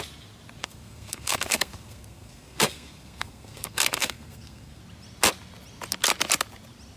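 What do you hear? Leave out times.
A toy gun being test-fired.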